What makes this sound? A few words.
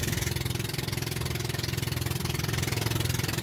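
engine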